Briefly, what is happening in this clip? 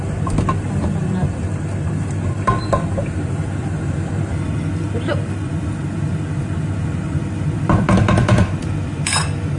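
Wooden spoon stirring and scraping a sardine-and-egg mixture in a non-stick pot.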